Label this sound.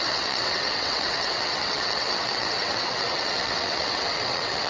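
insect ambience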